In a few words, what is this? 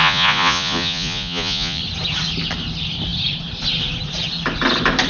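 snowmobile dolly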